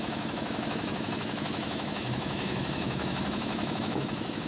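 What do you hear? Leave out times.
Band sawmill running and cutting waru (sea hibiscus) logs into planks: a loud, steady, dense mechanical noise.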